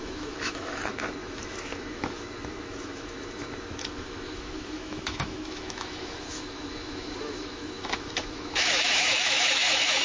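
A small electric screwdriver whirs for a second or two near the end, driving a screw into a turntable's pitch control board; it is the loudest sound here. Before it come light clicks and taps of parts being handled and set in place.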